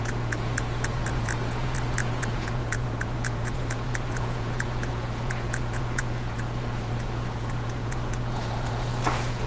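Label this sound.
scraping tool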